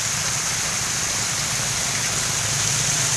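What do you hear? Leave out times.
Water cascading from the bowls of a tiered fountain and splashing into its basin, a steady rushing.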